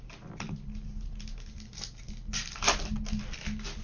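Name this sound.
card pack wrapper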